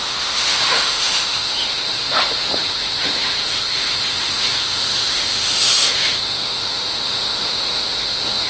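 Steady, high-pitched drone of insects in the field, holding one even pitch throughout. A few brief scuffs break over it, the loudest about five and a half seconds in.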